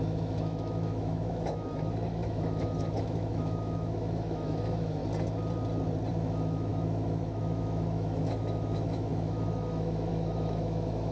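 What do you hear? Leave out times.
Small crawler dozer's diesel engine running steadily, with its backup alarm beeping at an even pace, which signals the machine is travelling in reverse.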